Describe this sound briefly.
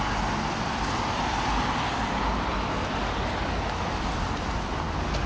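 Steady road-traffic noise from cars on a wide city avenue: an even hum with a strong low rumble.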